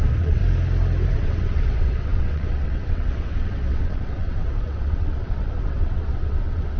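Steady low rumble of road traffic and vehicle engines on a busy city street.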